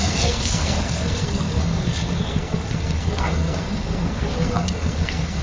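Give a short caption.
Tomato and onion masala sizzling in a wok while a wooden spatula stirs it, knocking sharply against the pan now and then.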